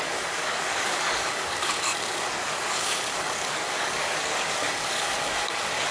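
Steady hiss with a few faint clicks, the sharpest one near the end.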